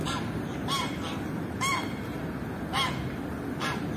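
A bird gives five short, harsh calls about a second apart, each rising and falling in pitch, over a steady low outdoor background rumble.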